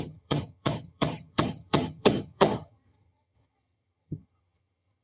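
A hammer driving nails into the plywood planking of a wooden boat hull: about eight sharp, even blows, roughly three a second, stopping about two and a half seconds in. A single softer knock follows.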